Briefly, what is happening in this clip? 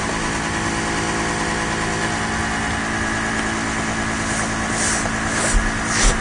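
Steady low electrical hum with a few faint clicks.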